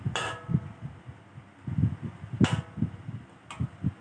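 A metal spatula stirring curry in an aluminium wok, with irregular low thuds and three sharp clinks that ring briefly as the spatula strikes the pan.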